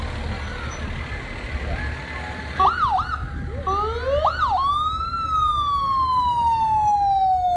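Emergency vehicle siren over the low rumble of vehicle engines: two short whoops, rising and falling, about three and four and a half seconds in, then one long wail that slowly falls in pitch until the end.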